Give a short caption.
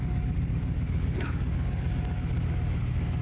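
Carbureted Chevrolet V8 idling steadily.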